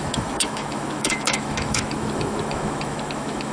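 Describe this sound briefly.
Antique French slate-and-marble mantel clock's movement ticking fast and evenly.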